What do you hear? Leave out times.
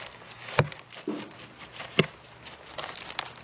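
Dry potting soil being knocked and crumbled off succulent roots by hand: scattered crackling and rustling with a few sharp knocks.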